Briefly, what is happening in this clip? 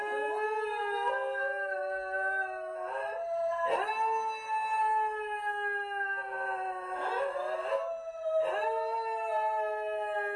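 Two Basenji dogs howling together in long drawn-out howls, their two voices at different pitches overlapping and gliding across each other, with three short breaks. The howling is separation distress after their owner has left the home.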